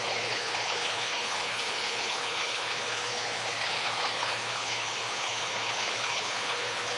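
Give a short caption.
Festool Rotex sander with an interface pad and 40-grit paper running steadily against the live edge of a wood slab, with its dust extractor drawing air through it: a constant whine over a steady rushing hum.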